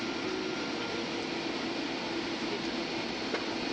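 Cabin noise of a Boeing 737-800 on final approach, heard from a seat by the wing: the steady rush of airflow and its CFM56 turbofan engines, with a low steady hum underneath.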